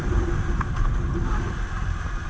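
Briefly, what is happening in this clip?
Yamaha MT-07's parallel-twin engine running under way, with steady wind rush on the microphone.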